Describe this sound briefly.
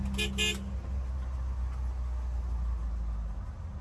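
Classic Volkswagen Transporter bus's air-cooled flat-four engine running on the move, heard from inside the cab; its pitch climbs as it pulls through the gears and drops back between shifts.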